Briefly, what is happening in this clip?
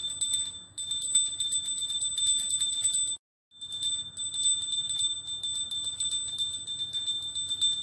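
Small worship bell rung rapidly and continuously.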